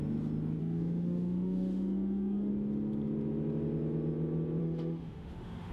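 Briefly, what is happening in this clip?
Lexus RC 300h hybrid's 2.5-litre four-cylinder engine pulling under acceleration, heard from inside the cabin.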